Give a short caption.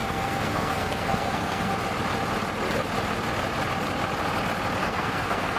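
Trucks rolling slowly past at close range, engines running steadily, with a white pickup towing a large enclosed trailer.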